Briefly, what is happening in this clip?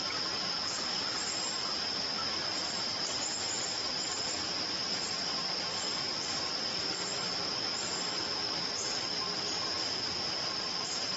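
Steady high-pitched drone of insects.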